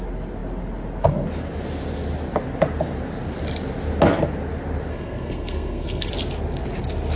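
A few light knocks of a ceramic plate and cutlery on a table, the loudest nearly four and a half seconds in, then faint repeated clicking and scraping of a knife and fork cutting into a whole peeled peach on granola.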